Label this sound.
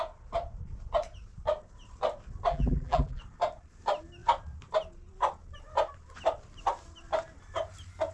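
chicken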